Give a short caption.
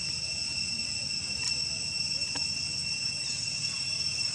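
Steady, unbroken high-pitched insect drone over a low background rumble.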